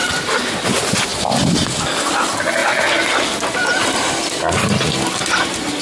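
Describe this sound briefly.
Two Belgian Shepherd Tervuerens at play, making short low play noises a few times.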